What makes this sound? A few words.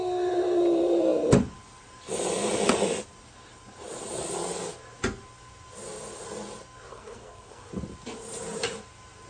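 cat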